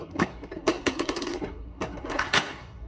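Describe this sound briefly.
Hard plastic parts of a Bruder toy garbage truck clicking and rattling in quick runs as its container body is tipped up and lowered by hand.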